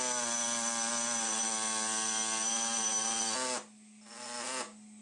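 Handheld pneumatic reciprocating air saw running and cutting through a holding tab on a machined metal plate, a steady buzz with air hiss. It stops abruptly after about three and a half seconds, then runs again in a short burst just before the end.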